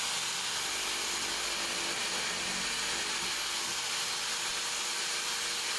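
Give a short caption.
Electric hand drill clamped in a pillar-style drill stand, running continuously at speed with a steady motor whine while drilling holes into a workpiece.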